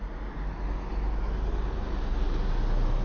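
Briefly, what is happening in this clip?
Kawasaki Estrella's single-cylinder engine running under way with wind and road noise, growing louder.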